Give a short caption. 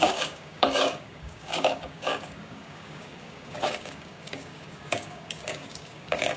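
Fork and knife cutting through an egg and enoki mushroom omelette, the metal scraping and rubbing on the tray in short, irregular strokes over a low steady hum.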